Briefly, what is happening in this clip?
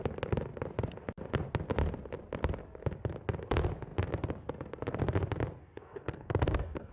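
Aerial fireworks display.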